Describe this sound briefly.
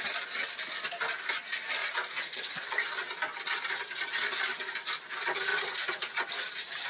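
A spoon stirring a watery yeast-and-sugar mixture in a stainless steel mixing bowl: a rapid, continuous run of small clicks and scrapes against the metal.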